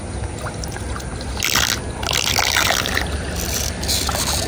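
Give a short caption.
Floodwater flowing and trickling steadily, with a low rumble underneath.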